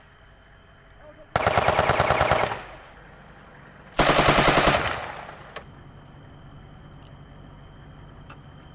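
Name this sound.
machine gun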